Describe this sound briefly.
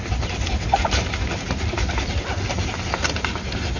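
Newborn puppies nursing from their mother: small suckling clicks and rustling against the fur and bedding.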